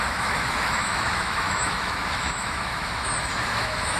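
Steady noise of an R143 subway train approaching along an elevated steel track, with wind buffeting the microphone.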